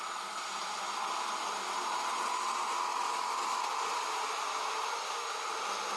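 DeWalt Atomic 20V compact cordless bandsaw running and cutting through a metal pipe. The motor's high whine runs over the rasp of the blade in the steel, growing a little louder about halfway through.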